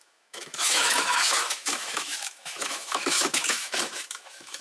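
Cardboard box flaps being pushed open and the packaging inside rustling and crinkling: a dense, scratchy rustle that starts about half a second in.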